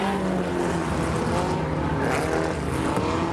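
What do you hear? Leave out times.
Several small dirt-track race cars racing as a pack, their engines revving up and easing off in overlapping waves as they lap the track and pass by.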